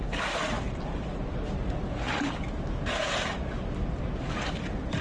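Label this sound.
shovel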